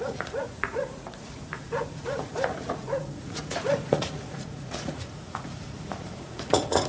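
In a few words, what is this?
crockery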